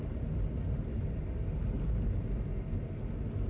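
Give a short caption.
Ford Mondeo driving on a snow-covered road, heard from inside the cabin: a steady low rumble of engine and tyre noise.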